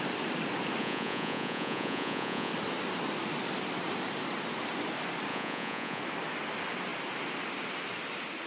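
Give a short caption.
Ocean surf breaking and washing up the sand.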